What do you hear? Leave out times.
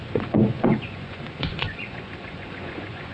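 Four short knocks in two pairs.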